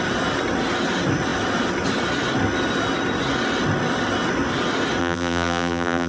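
ArtisJet UV flatbed inkjet printer printing: the print-head carriage shuttles back and forth over the bed, a steady mechanical whir and hiss that swells and dips in a regular rhythm.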